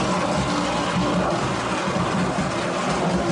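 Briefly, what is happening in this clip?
Tinplate toy electric trolley running along three-rail metal track: a steady mechanical running noise from its motor and wheels on the rails.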